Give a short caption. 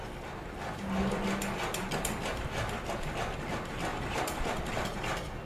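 Wire whisk beating a thin batter in a glass bowl: a fast rattle of the wires clicking against the glass.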